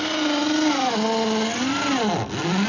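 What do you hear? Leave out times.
Corded electric drill running as it bores into old wood.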